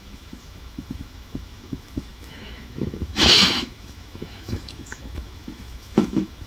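A small dog mouthing and chewing a wire coat hanger, with faint scattered clicks of the wire, and one short sharp sneeze about three and a half seconds in that is the loudest sound. A few more clicks and a soft thump come near the end.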